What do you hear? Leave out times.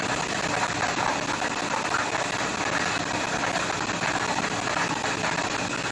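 Rotating acrylic lottery drum with a steady, dense rattle of many plastic balls clattering against each other and the drum walls as it turns.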